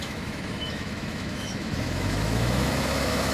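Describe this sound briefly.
Engine of a horse-drawn forage harvester chopping standing corn, running steadily.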